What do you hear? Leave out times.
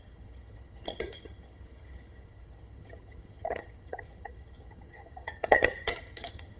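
Metal clinking and clattering of IH 1066 tractor brake discs and steel plates being handled and pulled out of the brake housing.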